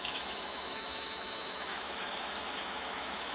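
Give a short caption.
A few light clicks.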